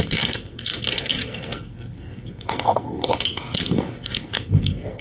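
Irregular soft clicks and crackles of handling close to the microphone, in two loose clusters, the first right at the start and the second about three seconds in.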